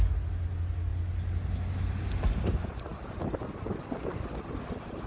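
Road noise inside a 1958 Edsel Citation on the move: a strong low rumble of engine and tyres, with wind on the microphone. About halfway through, the rumble turns rough and uneven as the car rolls onto a steel bridge deck.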